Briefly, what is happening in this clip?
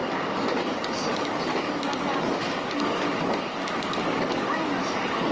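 JR West 223 series electric train running at speed, heard from the driver's cab: a steady rumble of wheels on rail with scattered clicks from the track. A thin, high, steady whine sits over it for much of the time.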